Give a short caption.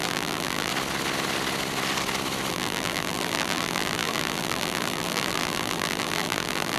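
Stearman biplane's radial engine and propeller droning steadily in flight, with a heavy rush of wind over the wing-mounted microphone.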